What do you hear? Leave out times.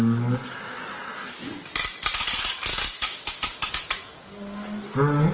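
Cow in labour mooing.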